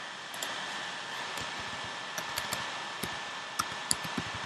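A computer mouse clicking, about eight light clicks scattered over a few seconds and bunched in the second half, over a steady background hiss with a faint high-pitched whine.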